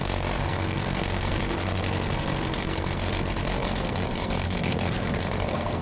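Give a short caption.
Motorcycle engine held at high revs, steady and loud, as its rear wheel spins in loose dirt against a rope tug.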